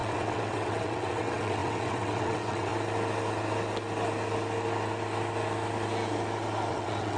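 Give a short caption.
Engine running steadily to power a side-lifter trailer's hydraulic lifting arms as a landing craft is lowered off the trailer.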